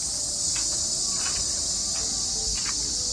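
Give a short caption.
Steady, high-pitched chorus of insects droning without a break, with faint footsteps on a dirt path underneath.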